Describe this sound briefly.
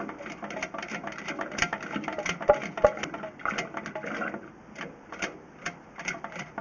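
Dense, irregular mechanical clicking and rattling.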